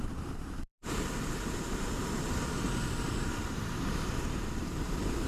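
Honda Rebel 500 riding at highway speed: wind rushing over the microphone over the parallel-twin engine and road noise. The sound cuts out completely for a moment about half a second in.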